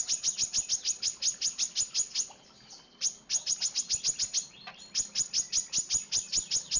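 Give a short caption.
Female brown-throated sunbird (kolibri kelapa) singing long, rapid runs of sharp, high chirping notes in close succession.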